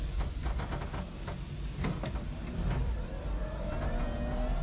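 5-ton electric forklift truck driving across a concrete warehouse floor: a steady low rumble with a run of knocks and rattles from the mast and forks over the first half.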